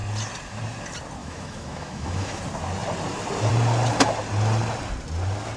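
Hummer H3 climbing a steep bank: the engine revs in repeated bursts of throttle while the tyres spin and throw up snow and dirt. There is one sharp knock a little past the middle.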